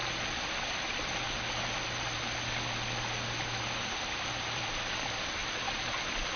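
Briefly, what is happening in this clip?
Pondless waterfall.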